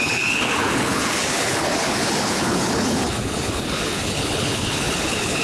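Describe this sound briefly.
Carrier fighter jet engines running on the flight deck: a steady roar with a high turbine whine that sags and rises a little in pitch.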